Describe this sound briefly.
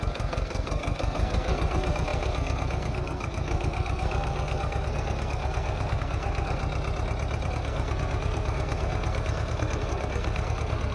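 Swaraj 724 XM Orchard tractor's two-cylinder diesel engine running steadily under load, pulling a single-bottom mouldboard plough through the soil.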